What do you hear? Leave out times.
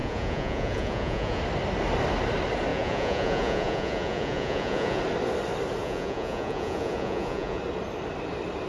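An Alstom R160A New York City subway train pulling into a station.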